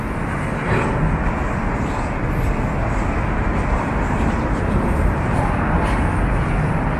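City street ambience: a steady, even wash of distant traffic noise.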